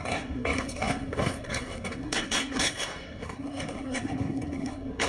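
Chipping hammer striking a stick-weld bead on a steel plate, knocking off the slag in quick irregular taps that come thick at first and then thin out. A steady hum runs underneath.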